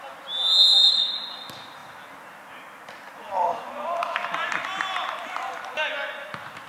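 A referee's whistle blown once near the start, a single steady high blast of about a second and a quarter, followed by men's voices calling out over the play.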